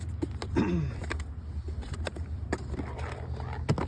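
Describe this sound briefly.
Stacked clear plastic parts organizer cases being handled, with irregular clicks and knocks of plastic lids and latches, over a steady low hum.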